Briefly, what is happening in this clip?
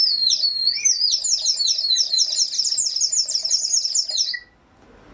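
Ceramic water bird whistle blown with water inside, giving a rapid, high warbling trill like birdsong.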